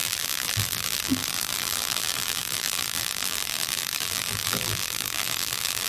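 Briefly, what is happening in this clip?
Egg-coated rice and chopped scallions sizzling in oil in a frying pan as they are stir-fried, with small scrapes and knocks of a plastic spatula against the pan.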